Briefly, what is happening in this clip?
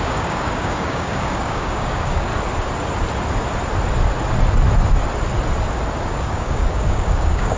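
Insects buzzing steadily in one high band throughout.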